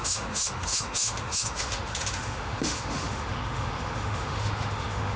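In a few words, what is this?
spray can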